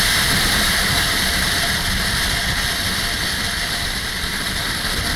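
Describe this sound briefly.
Motorcycle riding on a winding mountain road, its engine noise mixed with loud, steady wind rush on the microphone.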